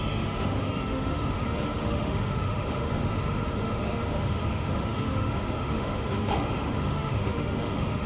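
Steady hum of a sports hall's ventilation, with two sharp cracks of a badminton racket hitting the shuttlecock in the last few seconds, the second louder, and a brief shoe squeak on the court floor right at the end.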